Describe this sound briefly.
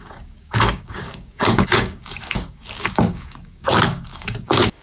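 Hands squeezing and pressing glossy slime mixed with foam beads, making about a dozen short, sharp squishing sounds in irregular succession.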